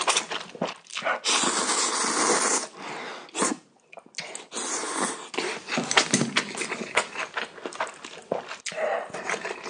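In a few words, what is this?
slurping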